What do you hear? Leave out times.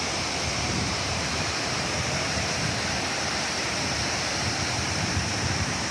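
Tall waterfall pouring into a rocky stream: a steady, unbroken rush of falling and tumbling water.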